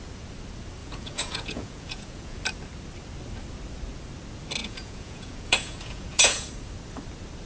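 Scattered metal clicks and clinks as parts and tools of a hydraulic floor jack are handled during its teardown. There are about seven at irregular spacing, the loudest a sharp knock about six and a half seconds in with a brief ring.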